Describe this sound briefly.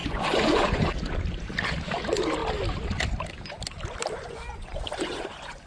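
Wind buffeting the microphone over water sloshing around an angler's legs as he wades in shallow water, with scattered splashes and clicks.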